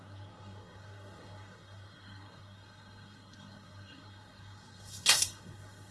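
Whole spices tipped from a plate into oil in a kadhai: one short, sharp noise about five seconds in, over a steady low hum and faint hiss.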